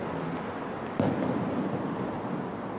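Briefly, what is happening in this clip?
Aerial firework shells bursting in rapid volleys: strings of sharp bangs over a continuous rumble of reports.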